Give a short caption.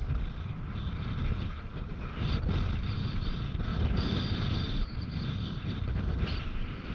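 Wind buffeting the microphone in a heavy, uneven rumble, over sea water sloshing and splashing around a paddleboard.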